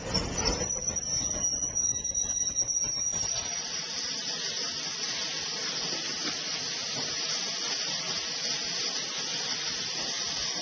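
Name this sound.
steam locomotive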